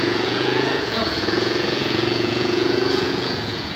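A vehicle engine running steadily with a low hum, fading near the end.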